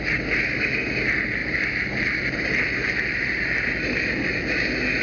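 Fire hose nozzle flowing a steady stream of water onto a burning excavator, a loud, even rushing hiss of the stream and the steam it raises off the hot machine. A low steady rumble runs underneath.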